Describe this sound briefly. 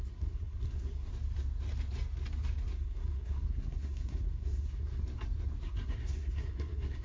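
Mother dog panting steadily and rapidly with her mouth open as she nurses newborn puppies, over a steady low rumble.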